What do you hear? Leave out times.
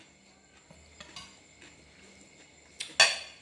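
Metal spoons and forks clinking and scraping against ceramic plates as people eat. The sharp clicks come at irregular intervals.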